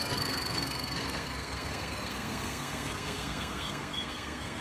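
Swaraj 855 tractor's three-cylinder diesel engine running as it pulls a trolley through road traffic, a steady low rumble. A faint high tone slowly falls in pitch, and a few short high beeps come about three seconds in.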